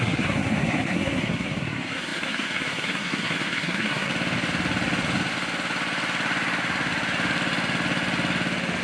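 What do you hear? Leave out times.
A motor engine running steadily, as a low even drone.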